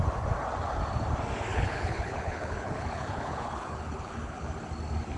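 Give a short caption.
Outdoor ambience of a passing vehicle: a low steady hum.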